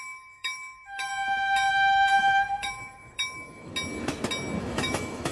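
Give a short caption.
Railroad sounds.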